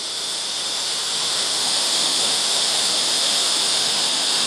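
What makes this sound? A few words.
creek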